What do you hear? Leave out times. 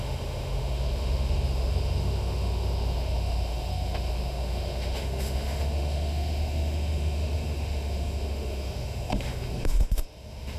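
Hino dump truck's diesel engine pulling up a dirt haul-road slope.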